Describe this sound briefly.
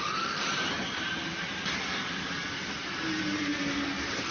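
Electric slot cars running on a slot car track.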